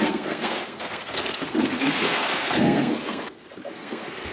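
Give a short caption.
Water splashing and lapping against a plastic pedal kayak as it is pushed off a pebble beach and pedalled out, with irregular knocks of gear against the hull.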